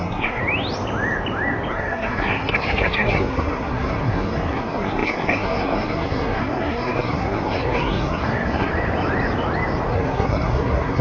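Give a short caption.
Outdoor ambience of small birds chirping repeatedly over a steady background hiss.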